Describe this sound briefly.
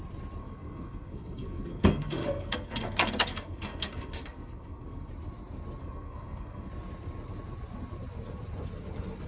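1984 GMC K3500 brush truck idling with a steady low rumble, while its body compartment latches and metal doors are worked, giving scattered sharp clicks and knocks.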